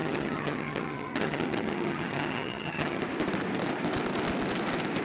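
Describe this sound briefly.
Aerial fireworks display: a dense barrage of shell bursts over continuous crackling.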